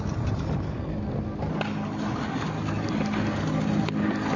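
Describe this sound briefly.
Stunt scooter wheels rolling over rough asphalt, with a few sharp clacks, under a low steady hum of several tones.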